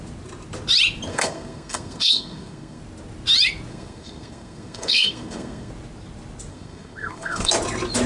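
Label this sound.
house finch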